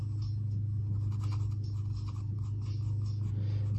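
Pencil shading on sketchbook paper: faint, irregular short strokes of graphite scratching back and forth, over a steady low hum.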